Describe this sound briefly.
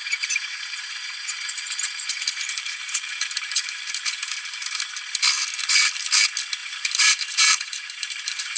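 Fabric being handled, with small clicks and scrapes.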